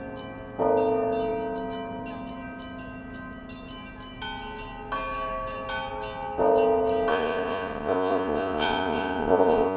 St.Volodymyrs Cathedral, Tarasa Shevchenko Blvd, Kyiv, Ukraine - Easter Sunday Bells
zoom recording of bells as Orthodox families line for blessing outside St.Volodomyr's on Easter Sunday
8 April 2018